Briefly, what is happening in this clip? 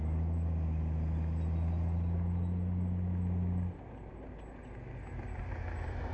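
Small Komatsu crawler bulldozer's diesel engine running under load with a steady low drone as the blade pushes dirt and rock.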